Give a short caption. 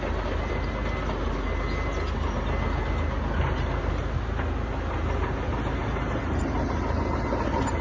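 Heavy construction machinery running steadily with a deep engine drone, while a reversing alarm beeps in regular pulses through much of it.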